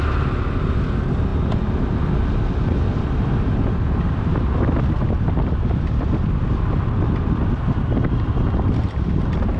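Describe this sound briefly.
Motorcycle engine running steadily while riding along a road, with constant wind and road noise on the microphone.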